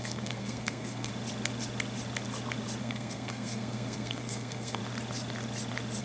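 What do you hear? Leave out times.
A tabby-and-white kitten lapping at a glass plate with its tongue.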